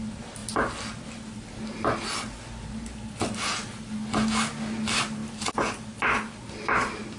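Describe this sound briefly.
Kitchen knife chopping a boiled egg on a bamboo cutting board.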